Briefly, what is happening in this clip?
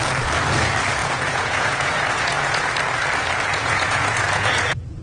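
A crowd applauding.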